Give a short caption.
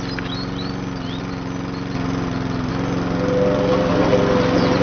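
Small motor of a homemade mini tractor running steadily with a constant hum.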